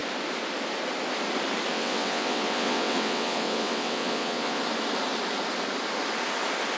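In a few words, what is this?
ocean surf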